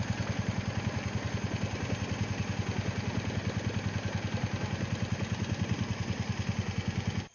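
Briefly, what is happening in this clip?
A small longboat's motor running steadily under way, with the hull moving through the water.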